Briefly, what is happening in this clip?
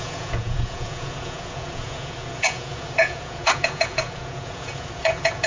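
Red spatula stirring dalia and vegetables in a pressure cooker.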